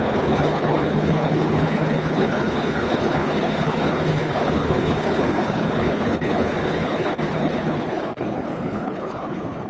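Class 158 diesel multiple unit pulling out and accelerating away under power: a steady diesel engine note with a high whine over it. About seven and a half seconds in, the sound eases off and the whine drops in pitch as the train draws away.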